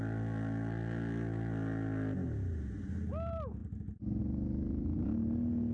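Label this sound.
ATV engine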